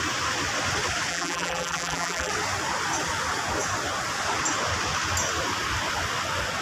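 The Subarnarekha river in spate, rushing steadily over rocks below. A few faint, short high ticks recur about every half second from about one and a half seconds in.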